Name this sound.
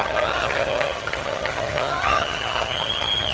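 shouting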